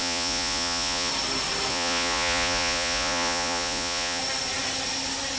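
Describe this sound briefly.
Quadcopter's four electric motors and propellers buzzing.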